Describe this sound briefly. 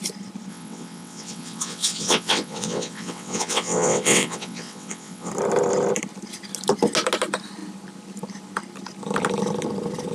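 Leather holster being formed around a 1911 pistol: the leather is pressed and rubbed with a bone folder, giving irregular rubbing and creaking with scattered sharp clicks and taps, over a faint steady hum.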